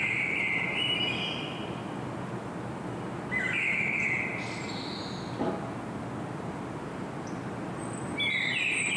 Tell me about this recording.
Tech Note : Sony PCM-D100 internal microphones, wide position.